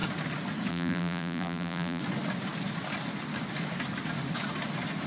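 Thunderstorm rain falling steadily, with many scattered drop ticks.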